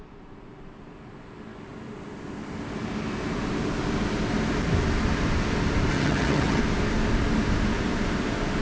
Soundscapes > Urban
Air vent with verb
An air vent with added reverb from a DAW